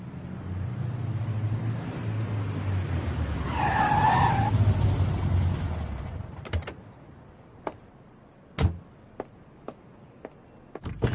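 A motor vehicle drives up and stops, its rumble growing and fading, with a brief wavering brake squeal about four seconds in. A few scattered light clicks follow, then a shop-door bell rings near the end.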